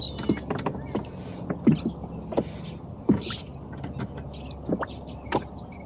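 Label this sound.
rowboat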